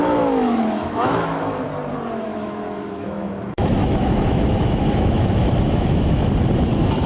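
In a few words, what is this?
car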